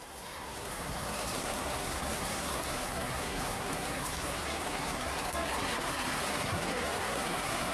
新湖漁港, Jinhu Township - On the bank
On the bank, Waves and tides
Zoom H2n MS+XY
福建省, Mainland - Taiwan Border, 3 November, 16:16